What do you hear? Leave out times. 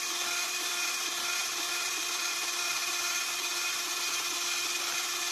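Electric hand mixer running steadily at one speed, its beaters whisking pumpkin cake batter in a stainless steel bowl, with a constant motor whine.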